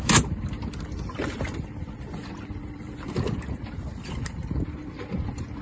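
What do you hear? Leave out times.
Wind rumbling on the microphone aboard a small open fishing boat at sea, with water against the hull and a few short knocks.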